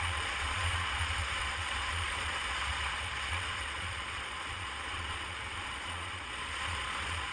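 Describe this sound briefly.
Wind rushing and buffeting over the microphone on a moving 2013 Honda CBR250R, with the bike's single-cylinder engine running steadily underneath at cruising speed.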